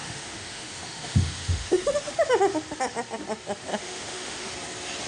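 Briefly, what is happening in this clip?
Roomba robot vacuum running with a steady whirring hiss as it drives across wood and tile floors.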